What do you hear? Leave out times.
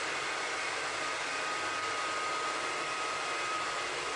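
Corded handheld hot-air blower (heat gun) on its cold-air setting running steadily, a whining motor under the rush of air, blown over freshly poured liquid floor coating to spread the pigment.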